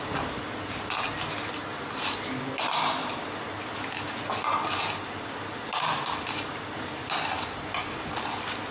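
Steel ladle clinking and scraping against a bowl as fish soup is stirred and scooped, with sharp irregular clinks about once a second.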